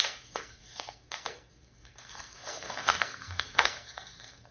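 Sheet of origami paper rustling and crackling as it is folded and pressed along its creases by hand, in a series of short, irregular rustles.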